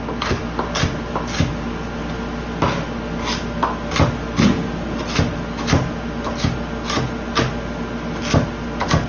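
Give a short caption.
Kitchen knife chopping a green pepper on a cutting board.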